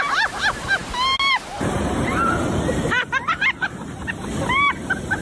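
High-pitched, cackling laughter in quick honk-like bursts. About one and a half seconds in, after a cut, comes the steady wash of surf, with a few more bursts of laughter over it.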